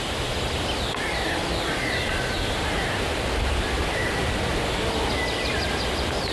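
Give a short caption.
Small songbirds singing in the background.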